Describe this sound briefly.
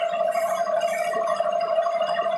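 Large engine lathe running with a steady high-pitched whine, turning a big metal ring.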